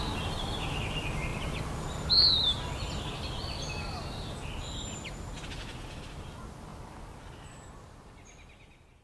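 Birds chirping over faint background noise, with one louder falling chirp about two and a half seconds in, the whole fading out to silence near the end.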